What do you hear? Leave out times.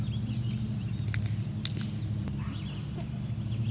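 Outdoor ambience dominated by a steady low hum.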